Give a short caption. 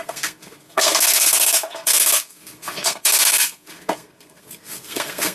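Hammer knocking on click-together laminate flooring planks to seat the joints, a long run of knocks in groups with short pauses.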